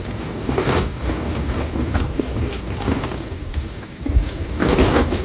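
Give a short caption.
Guinea pigs feeding in straw: faint rustling of dry straw and nibbling of grass and vegetable pieces.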